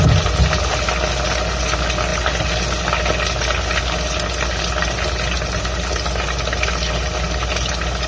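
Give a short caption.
Salmon ends frying in hot oil in a pot, a steady sizzle with constant crackling spatter.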